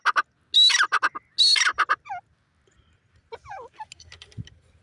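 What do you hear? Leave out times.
Female grey francolin calling.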